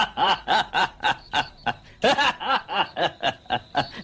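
A man laughing in a long run of rhythmic 'ha' pulses, about four a second, with a short break about two seconds in.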